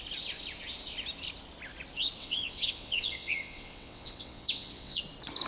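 Birds chirping: many short chirps rising and falling in pitch, coming thicker toward the end, over a faint steady background hiss.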